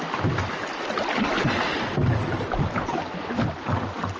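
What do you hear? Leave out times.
Paddle strokes splashing and dripping in river water.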